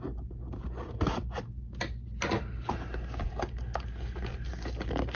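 Fingers picking at and tearing the plastic shrink wrap off a cardboard trading-card blaster box: a string of short scratches, crinkles and clicks, a couple louder about one and two seconds in.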